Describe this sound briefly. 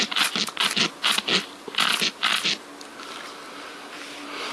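A small ferrocerium rod (FireFly) scraped along a Victorinox Trailmaster's saw blade to throw sparks onto birch bark tinder.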